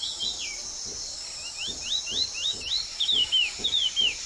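Small songbirds calling in quick, thin chirps, each note sliding up or down, a few at first, then after a pause of about a second coming about three a second. Behind them runs a steady high insect drone.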